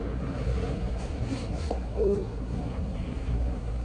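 Steady low rumble of wind buffeting the microphone at an open-air car market, with a brief faint voice in the background about two seconds in.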